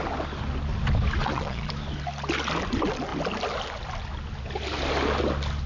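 Kayak paddle strokes: the paddle blades dipping and splashing in river water every second or two, over a steady low hum.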